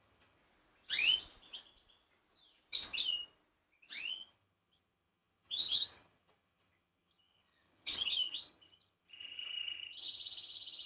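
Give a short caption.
European goldfinches calling.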